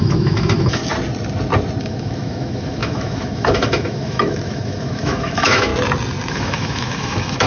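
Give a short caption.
Quesadilla frying in a nonstick pan on a Coleman propane camp stove: a soft sizzle with scattered knocks and scrapes of the pan and spatula.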